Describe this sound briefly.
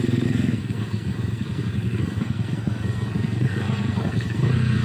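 Underbone motorcycle engine revving hard under load, its pitch rising and falling with the throttle as it climbs a steep dirt hill.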